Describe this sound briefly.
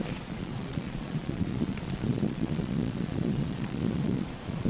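Shrub being dragged over by a rope-and-pulley block and tackle.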